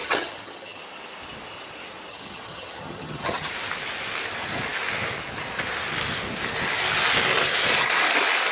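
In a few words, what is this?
RC car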